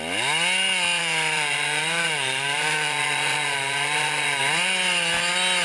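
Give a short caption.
Stihl chainsaw idling.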